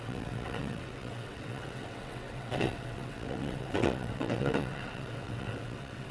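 Kintetsu 22000 series ACE electric train running, heard from the car's end deck: steady running noise with a low hum. A few sharp knocks come between about two and a half and four and a half seconds in.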